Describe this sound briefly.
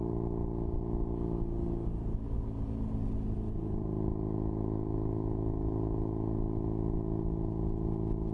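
BMW R nineT Pure's 1170 cc boxer twin running at road speed through a Competition Werkes exhaust fitted with a 1.5-inch dB killer: a loud, steady, low engine note.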